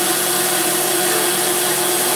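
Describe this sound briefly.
KitchenAid Artisan stand mixer's motor running steadily with its wire whip beating egg whites into Italian meringue.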